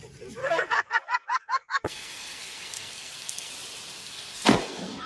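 A quick run of high-pitched laughter, then steady rain that starts abruptly, with one sharp, loud thunderclap near the end.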